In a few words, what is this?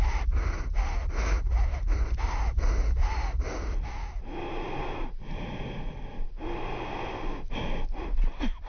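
breathing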